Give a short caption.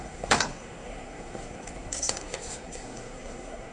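Hands unwrapping a cloth-wrapped wooden tray and makeup pouch.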